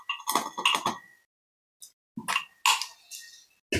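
Small handling clicks and scrapes of lighting a candle in a glass jar: a quick cluster of clicks in the first second, a sharp click near three seconds in, and a duller knock at the very end.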